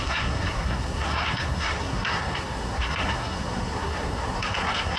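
Irregular light metallic clicks and ticks of wheel-hub parts being handled and fitted at the centre of a front brake rotor, onto the spindle over the freshly greased wheel bearing.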